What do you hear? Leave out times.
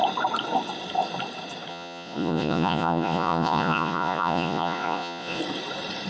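Scuba diver breathing through a regulator underwater: a short hiss of inhaled air.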